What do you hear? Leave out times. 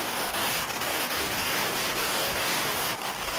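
Heavy, steady wind roar on a microphone held out of the window of a High Speed Train (InterCity 125) running at speed, mixed with the train's rushing running noise.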